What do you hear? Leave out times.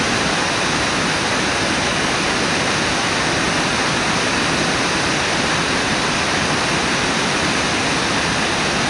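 Brooks Falls on the Brooks River: a steady, unbroken rush of water pouring over the falls.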